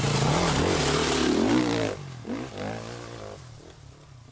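2017 Sherco 450 SEF-R four-stroke single-cylinder dirt bike engine revving hard, its pitch rising and falling for about two seconds. The throttle then closes, a couple of short blips follow, and the engine fades as the bike rides off.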